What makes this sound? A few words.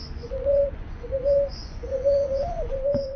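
bird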